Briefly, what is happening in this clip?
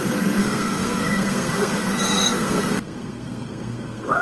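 Surface grinder wheel grinding across the face of a metal part on the magnetic chuck, a steady grinding hiss that swells briefly now and then as the table traverses.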